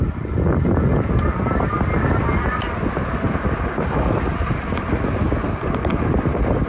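Wind buffeting the microphone of a camera riding on a moving bicycle, over a steady low road rumble with small rattling clicks throughout. There is one sharper click about three seconds in.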